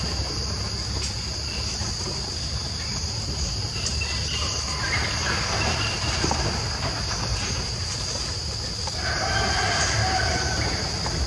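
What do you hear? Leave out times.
Steady, high-pitched drone of insects in the forest.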